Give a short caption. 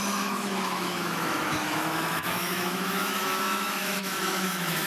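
Several Yamaha cadet-class racing karts' small two-stroke engines buzzing together in a pack. Their pitches overlap, climbing as they accelerate and dipping as they back off for the corners.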